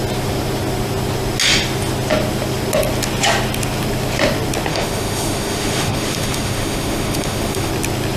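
A hard plastic container being handled: five sharp clicks and taps between about one and a half and four and a half seconds in, the first the loudest, over a steady low hum.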